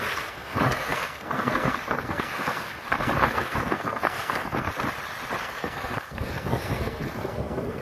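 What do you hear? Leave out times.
Wind rushing over the microphone of a camera carried by a skier at speed, mixed with skis hissing and scraping on firm groomed snow.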